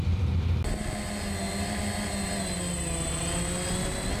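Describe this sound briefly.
An engine running with a steady drone.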